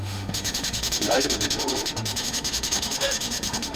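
Permanent marker rubbing on cardboard in rapid, even strokes while letters are filled in.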